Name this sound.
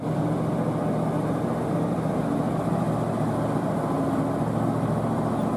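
truck engine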